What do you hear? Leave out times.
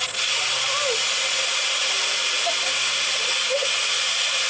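Electric hand mixer running steadily, its beaters whipping kefir and flaxseed oil in a glass measuring cup: an even motor whine and hiss.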